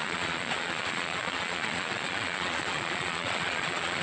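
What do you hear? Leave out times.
Steady rushing of a jungle river.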